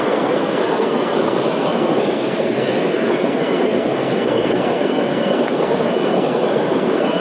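Water from a small jungle waterfall rushing and splashing over rocks at close range, a loud steady rush.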